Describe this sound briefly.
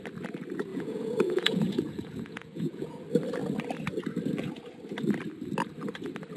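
Water sloshing and gurgling, heard muffled by a camera under water, with nearly all the sound low and dull.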